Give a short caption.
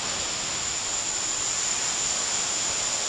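Steady tropical forest ambience: an even rushing hiss with a constant high-pitched drone, typical of insects, running underneath it.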